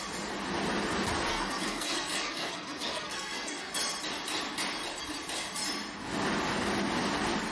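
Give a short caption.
Solo percussion playing: a dense run of struck hits.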